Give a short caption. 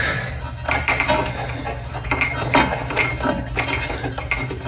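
Light, irregular metallic clicks and taps of a spark plug socket and extension as a new spark plug is threaded by hand into an Ariens snowblower engine.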